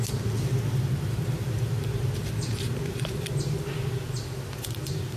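Small metal capsule peanut lighter being handled and unscrewed: a few faint, sharp clicks and ticks over a steady low background hum.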